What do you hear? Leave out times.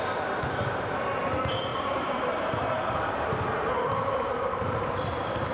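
Basketball being dribbled and bouncing on a hardwood gym floor, with short high sneaker squeaks and players calling out and talking throughout.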